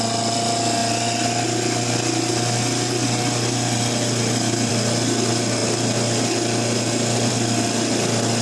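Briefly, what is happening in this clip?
Evinrude tiller outboard motor running steadily at speed, pushing a small boat along, with water churning in its wake.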